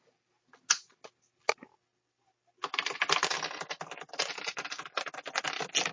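A few separate clicks as the disc is set at the top of a Plinko pegboard. About two and a half seconds in comes a run of rapid, clattering clicks lasting about three seconds, as the small disc bounces down through the pegs, then it stops.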